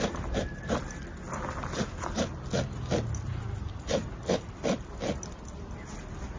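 A knife chopping fresh green herbs on a cutting board in a run of short, crisp cuts, about two to three a second with brief pauses.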